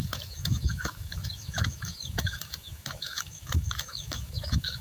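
Irregular light clicks and taps from hands handling a freshly caught fish and its hook and line on dry ground, over a low rumble.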